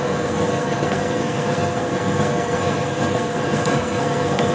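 Steady mechanical hum of railway-station ambience, a few even tones over a noisy background, with a few faint ticks.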